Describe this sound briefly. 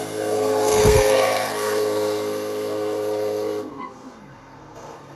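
Dodge Challenger doing a burnout.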